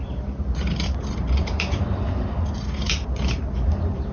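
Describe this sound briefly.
Scissors cutting through thick striped linen upholstery fabric: a series of irregular snips and slides of the blades through the cloth.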